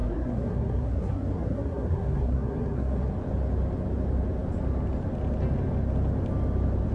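Steady low rumble of a cruise boat under way, heard from its open deck.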